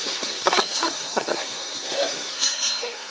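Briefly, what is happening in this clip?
A boat engine running steadily under way, with indistinct voices over it.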